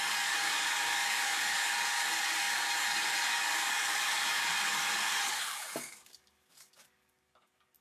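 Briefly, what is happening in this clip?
Metal lathe running steadily under power during a light finishing cut on a mild steel bar.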